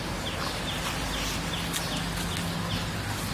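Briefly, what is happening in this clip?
A puppy digging into a hole in the lawn, a few sharp scrapes of dirt over a low steady hum.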